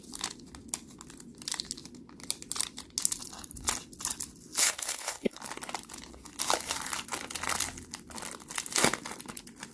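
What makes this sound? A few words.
foil wrapper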